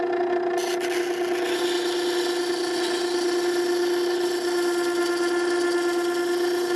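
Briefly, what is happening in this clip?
Makita 9820 electric water stone running with a steady hum.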